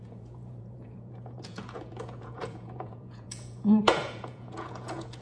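Metal utensil clicking and clattering against Dungeness crab shell on a wooden board, loudest about three and a half seconds in. Near the end the shell crackles as it is broken apart by hand.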